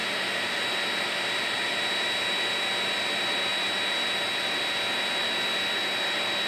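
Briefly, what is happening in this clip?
Handheld hair dryer running steadily.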